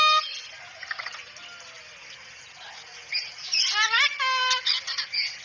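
Cockatoo calling: short, loud, harsh calls that each slide up and then hold a pitch. One comes right at the start, then a run of several from about three to four and a half seconds in.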